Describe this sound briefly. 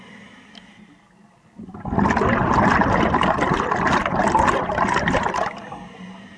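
Scuba diver's regulator exhaling.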